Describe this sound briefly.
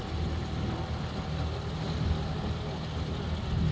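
Boat engine running steadily under way, a low even drone, with the wash of water around the hull.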